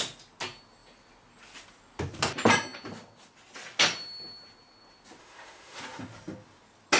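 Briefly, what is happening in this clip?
Wooden scaffold boards and metal bar clamps being handled: a dozen or so separate knocks and clatters of wood and metal, one with a brief metallic ring.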